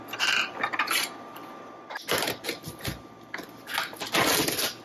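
A kitchen knife and a plastic-wrapped tray of raw chicken handled on a plastic cutting board: scattered clicks and rustles, loudest about four and a half seconds in.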